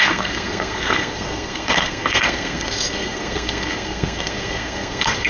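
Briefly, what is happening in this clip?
Plastic spoon stirring buttered elbow macaroni in a disposable aluminium foil pan: scattered sharp knocks and scrapes of the spoon against the foil among the wet pasta.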